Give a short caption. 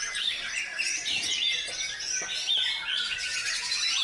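Many white-rumped shamas (murai batu) singing at once, a dense overlapping chorus of fast varied whistles, chirps and squawks.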